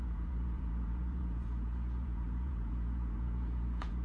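A steady low hum with faint fixed higher tones over it, as from a running motor or appliance, with a short click at the very end.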